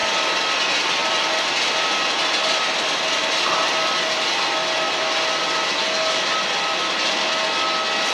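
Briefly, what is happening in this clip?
Steady airport-terminal background noise.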